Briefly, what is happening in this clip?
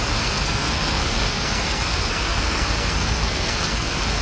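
Heavy rain pouring steadily onto trees, shrubs and wet paving, a dense, even hiss with no breaks.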